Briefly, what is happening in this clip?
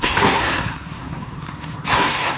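Water being bailed out of a muddy ditch with a plastic bucket.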